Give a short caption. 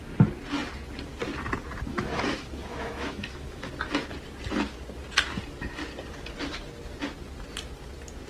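Ice coated in matcha powder being bitten and chewed close to the mouth, giving irregular sharp crunches and crackles. Between bites, the ice scrapes softly as it is pressed into powder in a plastic container.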